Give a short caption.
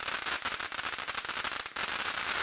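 Ground fountain fireworks spraying sparks: a loud hiss packed with dense crackling pops.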